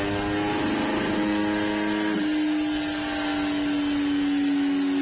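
Yamaha MT-10's crossplane inline-four engine running on a chassis dyno through a decatted Dominator exhaust, held at steady revs that sag slowly. Near the end there is a short crackle and the pitch steps back up.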